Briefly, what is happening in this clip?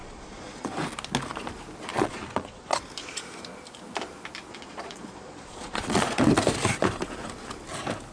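Scattered clicks, knocks and scuffs of a small pneumatic mobility-scooter tyre being levered off its alloy rim by hand with plastic tyre levers.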